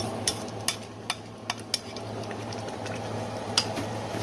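Plastic spatula stirring a thick pot of vegetable soup over the heat, with scattered short clicks and scrapes against the pot, most in the first two seconds and one more near the end, over a soft simmer and a steady low hum.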